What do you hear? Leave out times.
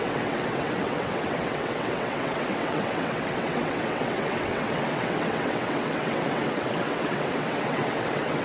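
River rapids rushing over moss-covered boulders.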